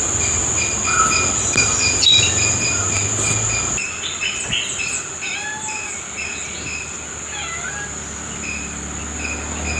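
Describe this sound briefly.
Insects trilling: a steady high-pitched trill with a fast pulsing chirp repeating alongside.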